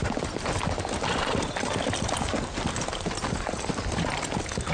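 Hooves of several horses walking, an irregular run of clip-clops.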